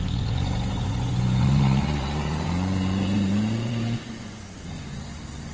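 Turbo-diesel Ford Courier ute accelerating away, its engine note climbing steadily in pitch, then dropping suddenly about four seconds in and carrying on lower and quieter as it recedes down the road.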